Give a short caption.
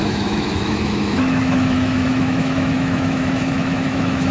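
Caterpillar 320D crawler excavator's diesel engine running steadily.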